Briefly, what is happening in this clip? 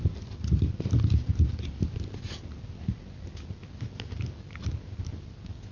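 Dogs moving and nosing about on a bed.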